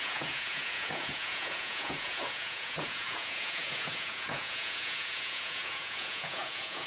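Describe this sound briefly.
Cubed chicken, sweet peppers and onion sizzling in oil in a frying pan.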